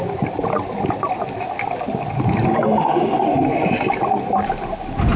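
Muffled underwater sound from a submerged camera beside an anchor and chain: gurgling water and bubbles with scattered clicks. Near the end it cuts suddenly to a loud low rumble above the water.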